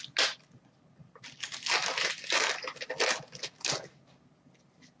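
Foil wrapper of a 2015-16 Upper Deck Series 2 hockey card pack crinkling and tearing open. A brief crinkle comes at the start, then about two and a half seconds of crackly crinkling and ripping.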